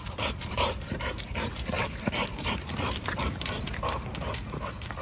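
Large dog panting in quick, even breaths, about three a second, as it trots beside a bicycle.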